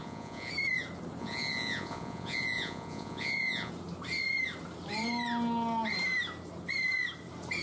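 A just-fledged Humboldt penguin chick calling over and over, a thin, high peep that slides downward, about one a second. It is still a chick's voice, not yet the deep call of an adult.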